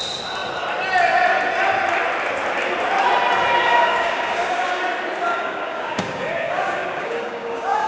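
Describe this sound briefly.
Indoor minifootball match sound: players' and spectators' voices echoing in the hall, with the ball being kicked and bouncing on artificial turf.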